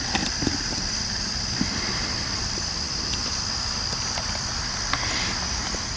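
Insect chorus in a field, a steady high-pitched trill like crickets, with a few faint clicks and some low rustling near the end.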